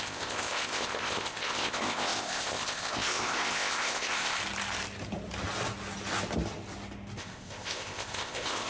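Brown kraft wrapping paper being unfolded and crumpled by hand, a continuous rustling and crinkling that is loudest about three and a half seconds in, with a couple of short knocks.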